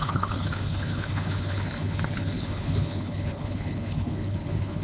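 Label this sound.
pouring liquid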